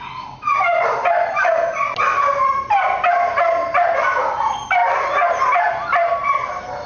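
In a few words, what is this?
dogs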